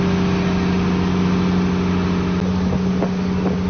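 Engine of a motorised outrigger boat (bangka) running steadily at cruising speed, a loud, even drone with a strong low hum.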